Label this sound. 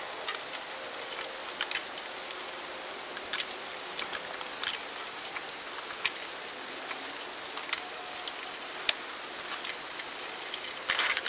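ratchet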